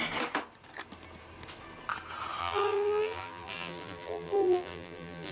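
A few sharp knocks or clicks at the start, then a man's two short, high whimpers about two and a half and four seconds in, as he strains in distress.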